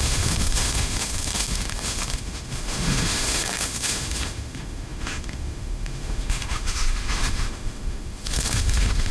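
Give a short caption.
Dry, crispy soap curls rolled into a rosette being squeezed and crushed in the hands, giving irregular crackling and crumpling, with a couple of quieter stretches between squeezes.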